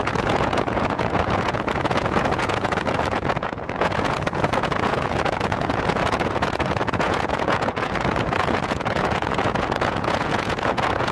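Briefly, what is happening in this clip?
Strong gusty storm wind buffeting the microphone in a steady, dense rush, with the engine noise of jet airliners landing beneath it.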